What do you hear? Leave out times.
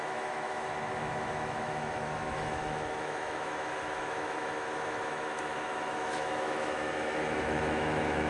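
Steady mechanical hum of small motors running: the propane heater's blower fan and the combustion analyzer's sample pump.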